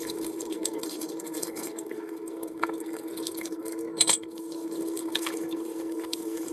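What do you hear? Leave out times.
Dishwashing at a kitchen sink: a few loud clatters early on.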